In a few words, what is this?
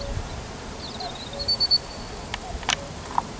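field ambience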